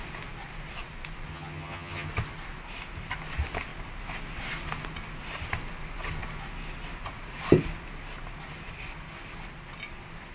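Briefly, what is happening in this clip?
Hand kneading a sticky jackfruit, jaggery and rice-flour dough in a stainless steel bowl: faint rubbing, squishing and scraping of fingers against the dough and the bowl.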